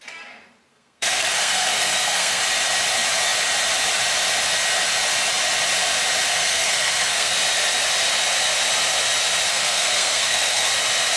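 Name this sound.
hair dryer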